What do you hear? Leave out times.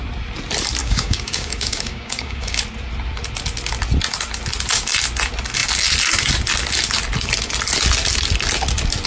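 Handling of a spiral notebook with a kraft card cover.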